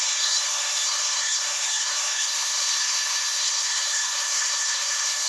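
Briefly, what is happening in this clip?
Handheld electric rotary engraving tool running with a steady whine and hiss as its bit cuts lines into a stone slab.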